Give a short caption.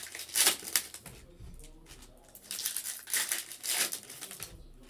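Foil trading-card pack wrappers crinkling and tearing as they are pulled open by hand, in several crackly bursts with short lulls between.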